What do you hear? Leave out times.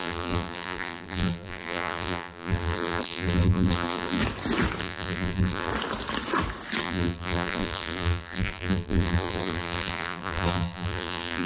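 Hands kneading, squeezing and stretching a large mass of slime mixed with clay in a glass dish: a continuous run of irregular wet squishes and sharp crackling clicks.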